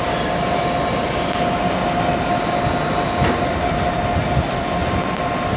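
Great Western Railway Class 800 Hitachi intercity train pulling away from a platform: a steady running sound with a held whine and a few light clicks.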